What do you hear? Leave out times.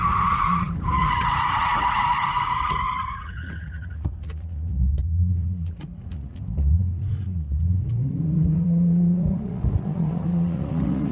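Fifth-generation Ford Mustang driven hard round an autocross course. The engine revs up from the launch and rises and falls through the turns.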